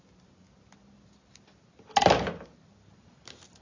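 Scissors cutting small pieces of construction paper: a few faint snips and clicks, with one much louder knock a little over two seconds in.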